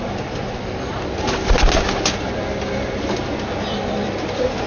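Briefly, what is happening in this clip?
Domestic pigeons cooing in a loft, with scattered sharp clicks and knocks.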